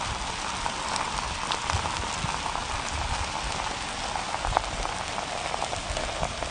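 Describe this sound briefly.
Dense crackling and ticking from a creeping pahoehoe lava flow and its cooling crust as it engulfs a food can, with irregular low gusts of wind on the microphone.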